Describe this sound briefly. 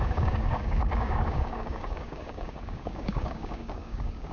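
Mountain bike riding along a rough dirt trail.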